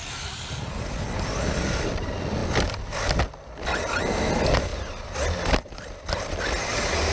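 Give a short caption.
Arrma Fireteam 1/7 RC truck running hard over loose dirt, heard from its onboard camera: its brushless motor whines and the chassis and tyres rattle on the rough ground.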